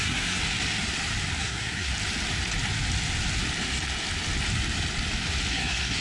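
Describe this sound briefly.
Wind buffeting the microphone as a fluttering low rumble over a steady breezy hiss.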